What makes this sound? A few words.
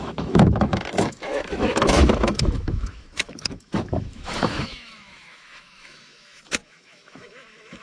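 baitcasting reel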